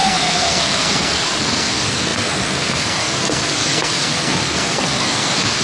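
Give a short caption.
Steady rush of waterfall water.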